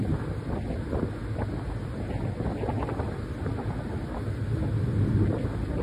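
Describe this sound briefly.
A tender boat under way: wind buffeting the microphone over the steady rush of the boat's wake and engine.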